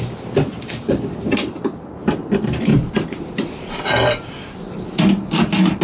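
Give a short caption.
Metal clinks and clatters from a Little Chief electric smoker: its racks and sheet-metal box knocked as they are loaded and handled.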